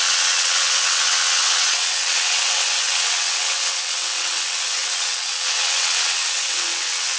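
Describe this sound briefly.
Angle grinder with an abrasive disc grinding a steel axe head: a steady hiss of abrasive on metal over the motor's steady whine.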